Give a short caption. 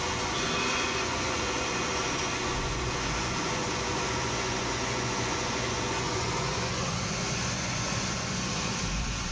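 Sumitomo hydraulic excavator's diesel engine idling steadily, heard from inside the operator's cab, as the machine is warmed up before work.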